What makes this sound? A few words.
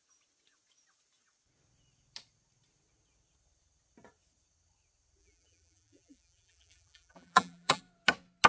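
hammer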